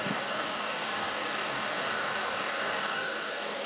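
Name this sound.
hair dryer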